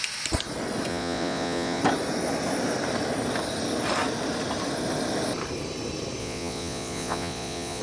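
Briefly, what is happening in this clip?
A few clicks.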